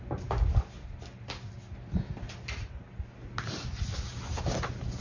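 Paper being handled and rubbed on a tabletop: rustling with a few light taps and knocks, the rustle strongest about three seconds in.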